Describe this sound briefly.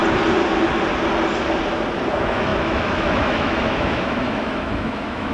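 Boeing 777-300ER's GE90 jet engines running during the landing rollout just after touchdown.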